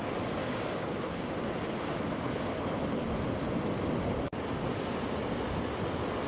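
Heavy Atlantic surf breaking and churning over volcanic rocks: a steady, dense rush of waves. It cuts out for an instant about four seconds in.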